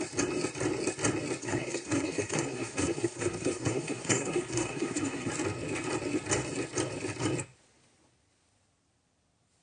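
Abrasive wheel of a piston ring filer grinding the stem end of an exhaust valve, a steady rasping with a quick run of scrapes, taking metal off the stem to open up the valve-to-lifter clearance. The grinding stops suddenly about seven and a half seconds in.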